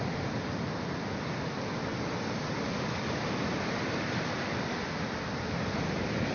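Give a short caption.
Gentle Black Sea waves breaking and washing over a rocky sand beach.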